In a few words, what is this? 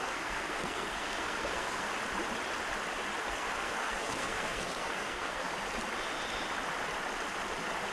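stream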